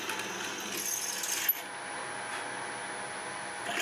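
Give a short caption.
A 6.5 mm twist drill boring through-holes in a steel plate, running steadily and cutting chips, with several short dips in the noise.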